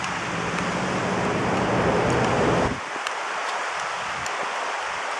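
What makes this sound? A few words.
wind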